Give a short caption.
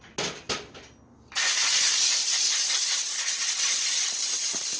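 Compressed-air blow gun hissing steadily as it blows caked site dust out of a hand grinder's housing.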